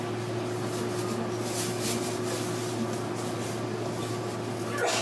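Steady electrical hum and air-conditioning noise from a JR Kyushu 305 series electric train car standing still, with a brief loud sharp sound about four and a half seconds in.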